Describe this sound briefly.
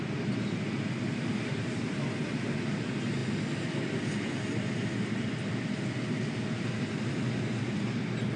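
Steady cabin noise of a passenger plane in flight, engine and airflow heard from inside the cabin, with a faint steady hum at times.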